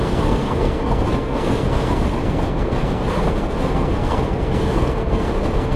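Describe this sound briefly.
Heavy wind noise on the microphone over the steady running of a Suzuki Burgman 125 scooter's single-cylinder engine at cruising speed on the highway, with a faint steady drone that comes and goes.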